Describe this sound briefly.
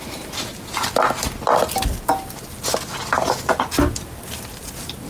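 Carrots, onion quarters and whole potatoes being set by hand into a ceramic slow-cooker crock, with irregular light knocks and taps against the stoneware and a handful of sharper clunks.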